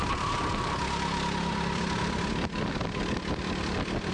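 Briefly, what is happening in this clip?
Go-kart engine heard onboard at racing speed, its note climbing on the straights and dropping off into the corners several times over.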